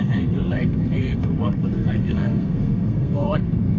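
Loud, steady low rumble inside an airliner cabin at a window seat beside the jet engine: engine and airflow noise with strong wind and rain on the fuselage as the plane flies through a storm. Voices come over it now and then.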